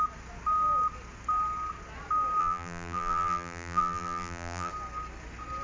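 Backhoe loader's reversing alarm beeping: eight even beeps at one pitch, about one every 0.8 s, over a low engine rumble.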